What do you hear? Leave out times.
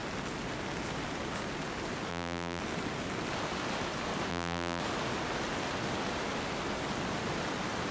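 Heavy rain pouring down steadily, a dense, even hiss with no let-up.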